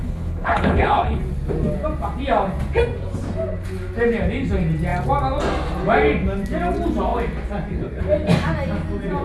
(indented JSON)
{
  "title": "Ruìpíng Rd, New Taipei City - a small restaurant",
  "date": "2012-11-13 14:56:00",
  "latitude": "25.04",
  "longitude": "121.78",
  "altitude": "182",
  "timezone": "Asia/Taipei"
}